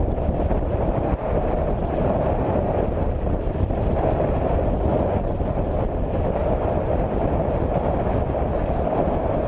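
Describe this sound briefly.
A UTV driving steadily along a dirt trail: a continuous, even run of engine and tyre noise, with wind on the camera microphone.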